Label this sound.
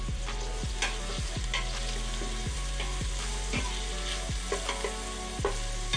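frying onion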